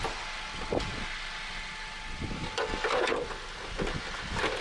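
Wind rumbling on the microphone, with a scatter of short clicks and crackles as a clear plastic RC car body is handled and pressed onto its chassis, most of them bunched about three seconds in.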